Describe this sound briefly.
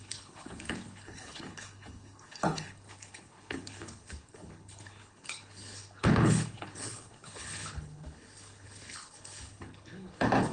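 Tableware at a meal: scattered clinks and knocks of dishes and cutlery on metal plates as people eat.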